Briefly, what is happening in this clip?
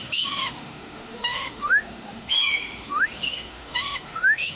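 Many birds calling at once.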